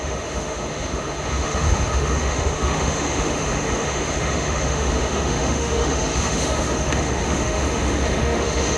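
Train in a rail yard: a steady low rumble with a faint steady whine over it.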